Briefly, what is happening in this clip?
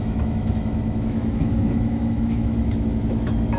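Cabin rumble of a Kawasaki Heavy Industries C151 metro train pulling out of a station.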